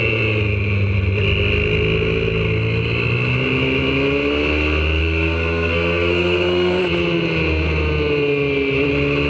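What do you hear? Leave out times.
Single-cylinder four-stroke engine of a YCF 125cc pit bike, heard on board at racing pace.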